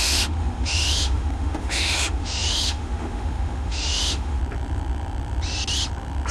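Barn owl nestlings giving hissing food-begging calls: about seven rasping hisses, each under half a second long, with uneven pauses between them. A steady low hum runs underneath.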